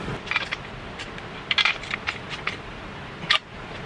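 Small metal parts clinking and clicking in quick, irregular taps, as hardware is handled during assembly, with the loudest clink about three and a half seconds in. A low steady hum stops just after the start.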